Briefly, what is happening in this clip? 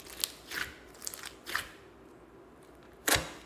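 Hands squishing and kneading a large mass of mixed slime, giving irregular sharp wet pops and clicks.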